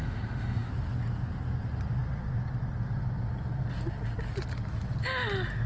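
Steady low rumble of road and engine noise inside a moving car's cabin. A short voice sound with falling pitch comes near the end.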